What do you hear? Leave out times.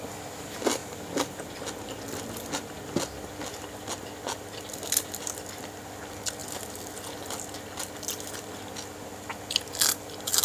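A person eating a meal of rice, jengkol and fried chicken by hand close to the microphone.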